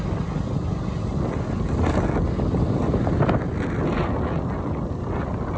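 Wind buffeting the phone's microphone while travelling along a street: a steady, dense low rumble with no clear engine note.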